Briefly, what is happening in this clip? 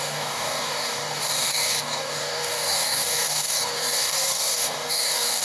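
Small benchtop wood lathe running with a steady motor hum while a hand-held turning tool scrapes and rasps against the spinning wooden handle blank.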